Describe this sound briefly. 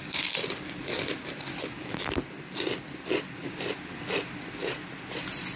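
Fried fish cracker (kerupuk ikan) crunching: an irregular run of crisp cracks and crunches.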